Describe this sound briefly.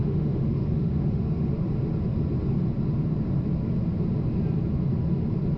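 Steady engine and airflow rumble of a Boeing 777-300 on approach, heard inside the cabin beside the wing engine: a low, even roar with a few faint steady tones above it.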